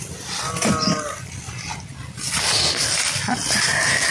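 A cow lowing faintly in the distance with one short call about a second in. It is followed by soft scraping as a shovel works dry, sandy soil into a planting hole.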